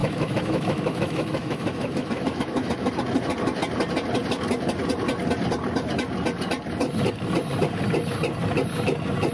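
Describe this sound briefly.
Vintage steam engines running: a steady, fast mechanical clatter.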